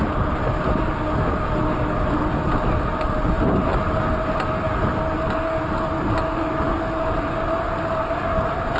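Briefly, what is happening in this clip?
Mountain bike, a Raleigh Talus 29er, rolling along an asphalt trail: steady wind and road rumble.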